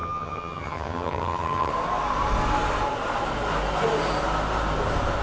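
Road traffic running by as a steady rumble, with a held high tone that stops about half a second in.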